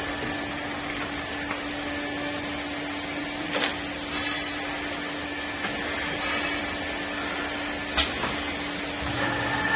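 Automatic bleach filling machine running with a steady mechanical hum, broken by three sharp clicks: about four seconds in, about eight seconds in, and just before the end.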